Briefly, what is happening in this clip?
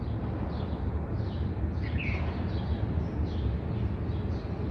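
Small birds chirping continuously.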